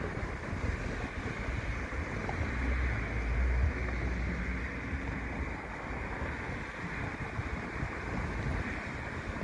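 Wind buffeting the microphone over the steady low rumble of a slow freight train rolling away, with a stronger gust about two and a half to three and a half seconds in.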